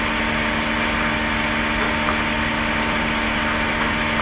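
Steady low electrical hum under an even hiss: the background noise of the recording setup, with no speech.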